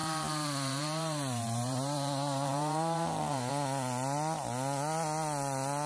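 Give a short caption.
Two-stroke chainsaw at high revs cutting into the base of a sengon tree trunk, the engine pitch repeatedly sagging and recovering as the chain loads up in the cut.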